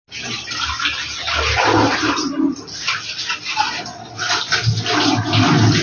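Tap water running onto a steel plate in a stainless steel sink as dishes are washed by hand, with repeated light knocks and clinks of steel utensils. The sound drops out completely for a moment just after the start.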